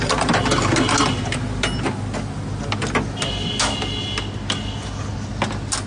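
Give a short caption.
Scattered clicks, knocks and plastic rattles of hands working parts loose in a Suzuki Mehran's engine bay, including pulling off the ribbed rubber air intake hose, over a steady low hum.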